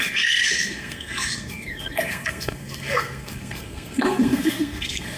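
A toddler giggling in short bursts, loudest right at the start and again about three and a half seconds in.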